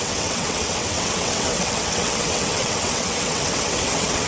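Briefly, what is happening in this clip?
Small creek waterfall pouring over a rock ledge and rushing through the rocky rapids below: a steady, unbroken rush of water.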